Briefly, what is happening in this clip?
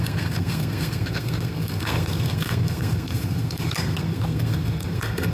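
Light handling sounds of a cardboard loom and yarn as the woven loops are slipped off its notched edge.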